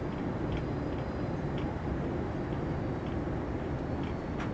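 Steady rushing noise of airflow and engines inside an Airbus A330 cockpit on final approach. Near the end the noise suddenly drops away and two short beeps sound about half a second apart.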